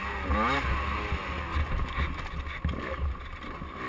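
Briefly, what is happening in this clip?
KTM 85cc two-stroke dirt bike engine under riding load, revving up in rising whines and dropping back again and again.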